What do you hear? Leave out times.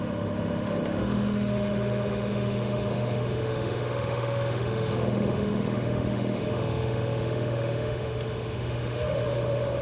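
FitRx Pro percussion massage gun running.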